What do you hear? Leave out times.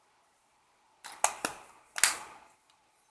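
Sharp plastic clicks from a flip phone being handled.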